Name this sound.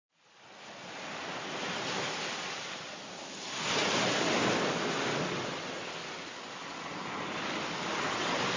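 rushing noise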